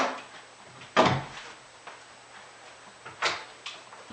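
Staples being pulled out of a thin wooden chair board, each coming free with a sharp snap: a loud one right at the start, another about a second in, and a few lighter ones near the end.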